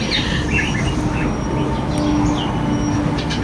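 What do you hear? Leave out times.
Birds chirping.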